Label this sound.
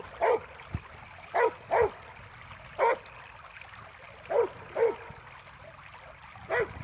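dog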